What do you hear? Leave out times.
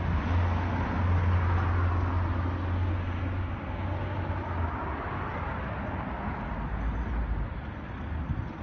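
A motor vehicle passing on the street.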